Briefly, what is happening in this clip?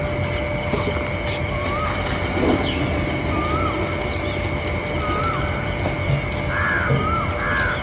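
Steel milk buckets being handled on a weighing scale as milk is poured from one into the other.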